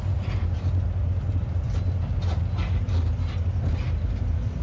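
Steady low rumble of a moving road vehicle heard from inside its cabin: road and engine noise at highway speed.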